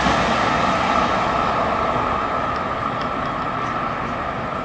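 TGV Réseau Duplex high-speed train pulling away after passing, its rolling noise fading steadily as it recedes, with a steady high tone lingering in it.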